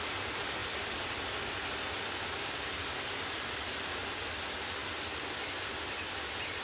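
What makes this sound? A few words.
waterfall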